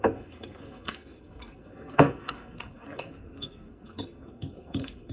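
Metal fork scraping and clinking against a small glass bowl while the last of the noodles are scooped up: a string of irregular clinks, the two sharpest about a quarter-second in and just after two seconds.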